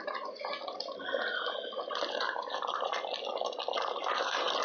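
A spoon stirring thick vegetable stew in a stainless steel pot: faint wet sloshing and dripping with small taps and scrapes.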